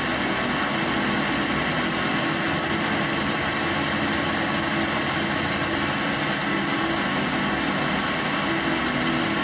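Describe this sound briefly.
Gas burner flame under a beaker of gold chloride solution, burning with a steady, unchanging rushing noise while the solution is heated for the oxalic acid reduction.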